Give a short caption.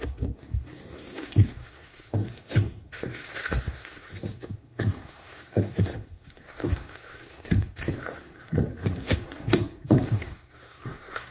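Hands kneading and stretching glossy slime mixed with foam beads and modelling clay in a glass dish.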